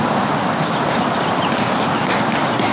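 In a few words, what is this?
footsteps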